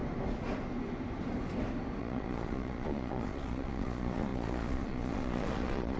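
London Underground S7 stock (Bombardier Movia) train running between stations, heard from inside the car: a steady rumble of wheels on the rails that grows louder near the end.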